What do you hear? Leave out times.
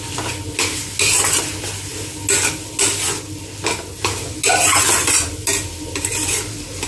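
Spatula scraping and knocking against a metal kadai as a vegetable filling is stirred, over a light sizzle of the frying food.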